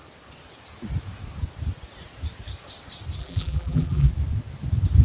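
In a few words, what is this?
baboon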